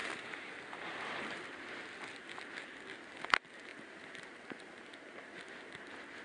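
Water trickling and dripping in a suikinkutsu, the buried water-koto jar of a Japanese garden basin: a soft watery hiss over the first couple of seconds, then scattered faint drips and one sharp click about three and a half seconds in.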